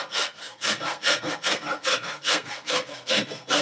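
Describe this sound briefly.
General-purpose handsaw rip-cutting a pine board along the grain, in a steady rhythm of rasping back-and-forth strokes.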